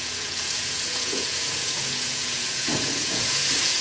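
Sliced onions frying in hot oil and ghee in a metal pot, a steady sizzle, with a metal spatula scraping and stirring through them in the second half.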